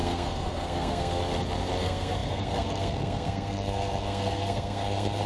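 Rotax 912 four-cylinder boxer engine and pusher propeller of an ultralight trike running steadily at high power during the takeoff roll, a continuous drone with a hiss above it.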